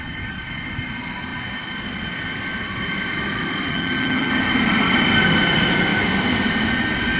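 Regional passenger multiple-unit train approaching along the platform and rolling past, growing steadily louder. Its rumble carries several steady high whining tones that strengthen as it draws level.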